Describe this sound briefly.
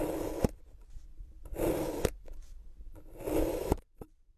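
A ceramic knife slicing through a block of compressed China clay, one crunchy, scraping cut after another at a steady pace, about a dozen cuts, some ending in a light tap of the blade on the board.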